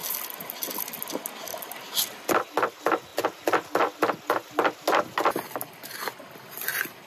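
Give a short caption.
Rhythmic chopping with a knife on a wooden board.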